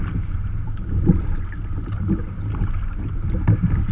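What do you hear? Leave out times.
Water lapping and slapping against a sea kayak's hull as it is paddled through choppy water, with wind rumbling on the microphone.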